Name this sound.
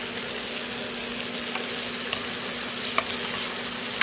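frying food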